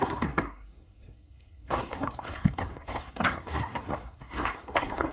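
Raw potato sticks coated in beaten egg being tossed by hand in a wooden bowl: irregular wet clicks and squelches as the sticks rub and tap together, stopping for about a second shortly after the start.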